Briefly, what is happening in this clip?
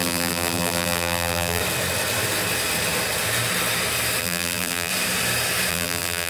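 Model BB305 diesel locomotive running on the layout, a steady engine-like hum with the motor's whir and a faint hiss above it.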